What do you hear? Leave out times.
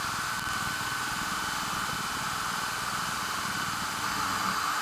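CNC machine running a diode laser engraving job: a steady hiss of air and fan noise.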